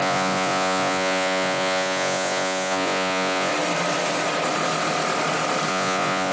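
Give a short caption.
A power tool's motor running steadily, its pitch and tone shifting abruptly a few times.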